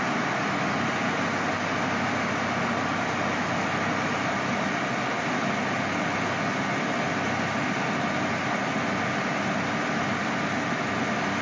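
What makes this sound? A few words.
truck engine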